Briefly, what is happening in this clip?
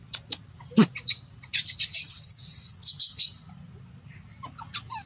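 Newborn baby macaque screaming in distress while its mother pushes it: a few short, high squeaks.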